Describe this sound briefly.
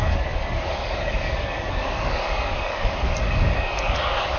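Boeing 767 jet airliner whine at the gate.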